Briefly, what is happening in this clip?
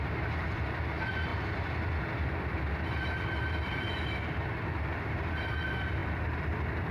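British Rail Class 31 diesel locomotive approaching slowly at the head of a passenger train, its English Electric V12 engine running with a steady low rumble over the noise of the wheels on the rails.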